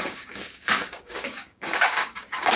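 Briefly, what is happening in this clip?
Inflated latex modelling balloon squeaking and rubbing as it is twisted and bent by hand, in short irregular spells with brief pauses between.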